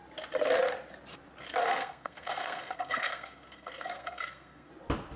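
Ice cubes tipped into a plastic blender jar, crashing in loudly twice and then rattling and clicking as they settle, followed by a single dull thump near the end.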